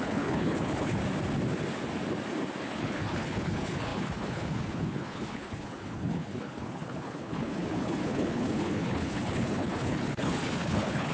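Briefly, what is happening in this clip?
Storm surf on the Black Sea: waves breaking and churning into foam in a loud, continuous wash that swells and eases slowly, with wind buffeting the microphone.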